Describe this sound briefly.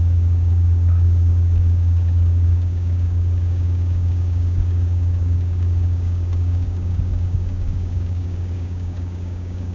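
Steady low drone of a Tesla charging at a Supercharger, heard from inside the cabin while the battery is being heated and charged.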